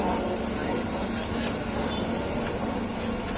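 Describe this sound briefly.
Semi-automatic cotton wick making machine running steadily as it turns out cut wicks: a continuous mechanical whir over a steady low hum.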